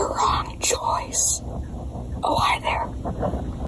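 A person whispering in short, breathy bursts, in the first second and a half and again around two and a half seconds in.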